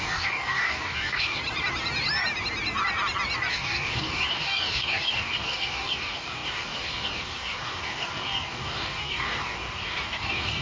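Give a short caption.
Many birds calling at once in a dense, overlapping chorus of short calls.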